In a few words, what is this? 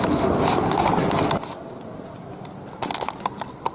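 room tone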